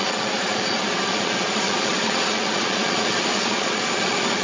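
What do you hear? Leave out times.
Pieralisi olive oil mill machinery and its centrifugal separator running: a loud, steady mechanical hum and whine with several held tones, and a few faint clicks.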